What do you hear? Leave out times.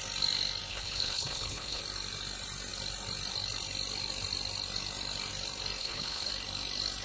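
Refrigerator compressor with its shell cut open, running steadily on mains power from the moment it is plugged in. It is being test-run after repair of a seized compressor, with its valve now refitted the right way round.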